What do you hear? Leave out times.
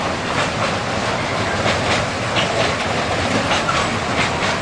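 A Bombardier TRAXX electric locomotive hauling a freight train of tank wagons, growing louder as it approaches. A steady whine fades as the locomotive passes, and the rhythmic clickety-clack of the tank wagons' wheels over the rail joints follows.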